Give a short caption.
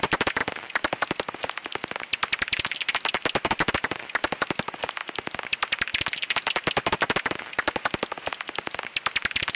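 Japanese house bat (Japanese pipistrelle) calls.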